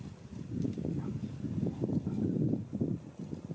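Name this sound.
wind noise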